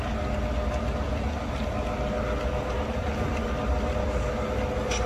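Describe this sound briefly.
Model freight train running past on layout track: a steady rolling hum and rumble from the cars and locomotive.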